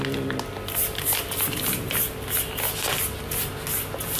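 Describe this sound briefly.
A clear plastic bag of small dried fish crinkling and crackling as a cat paws at it and bites it through the plastic.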